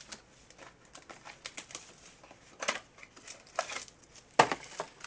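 Clear plastic wrapper on a trading-card pack crinkling as it is handled and peeled off, with sharp crackles, the loudest near the end.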